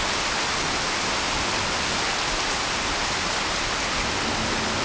Soundscapes > Urban
250614 003840 FR Suburban thunderstorm fading away
Suburban thunderstorm fading away. I made this recording from my balcony, located in Nanterre (suburbs of Paris, France), during a hot evening of June. First, one can hear heavy rain with thunder-strikes, and some vehicles passing by in the wet street. Then, the rain becomes progressively lighter, and the thunderstorm fades away gradually. Recorded in June 2025 with a Zoom H5studio (built-in XY microphones). Fade in/out applied in Audacity.